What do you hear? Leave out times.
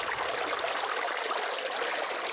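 Small birds chirping and twittering, with scattered faint clicks and crackles.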